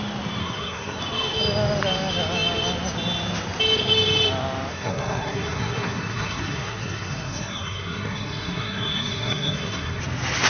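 Street traffic running steadily, with vehicle horns sounding several times; the loudest honk comes about four seconds in.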